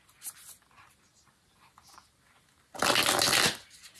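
A deck of cards being shuffled in one quick burst of rapid flicking, about three seconds in. A few faint light card-handling ticks come before it.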